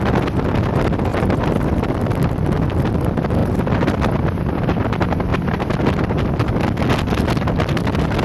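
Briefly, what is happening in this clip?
Open speedboat running fast, its engine and rushing water mixed under heavy wind buffeting on the microphone. The noise stays loud and steady throughout.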